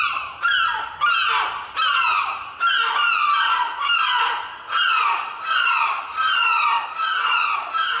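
Bird calls: a string of short calls, each falling in pitch, about one and a half a second, cutting off suddenly near the end.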